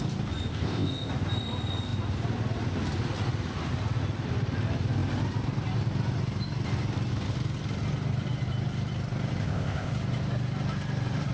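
Tuk tuk's motorcycle engine running at a steady pace, heard from the passenger carriage, a constant low drone with road and traffic noise around it.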